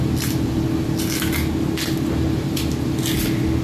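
Green banana skin being pried and stripped off by hand: a series of short, crisp ripping and snapping sounds, one every half second to a second, over a faint steady hum.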